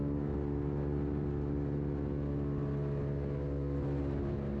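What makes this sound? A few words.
scooter exhaust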